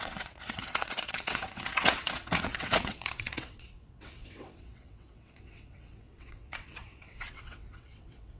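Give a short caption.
Foil wrapper of a Prizm football card pack being torn open and crinkled by hand.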